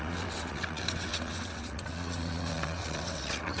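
A steady low hum with a few faint clicks and light handling noise.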